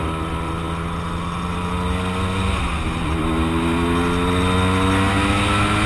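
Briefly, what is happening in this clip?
Kreidler two-stroke moped engine under way.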